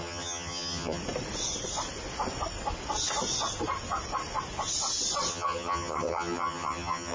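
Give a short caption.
Chickens clucking.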